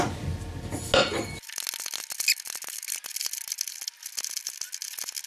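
Pliers gripping and turning a nut on a metal bolt: small metallic clicks and light scraping, with a sharp click about half a second in.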